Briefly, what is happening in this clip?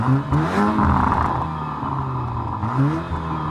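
2024 Porsche Macan's turbocharged 2.0-litre four-cylinder engine heard at the dual exhaust tips.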